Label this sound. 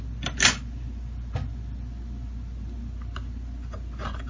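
scraping tool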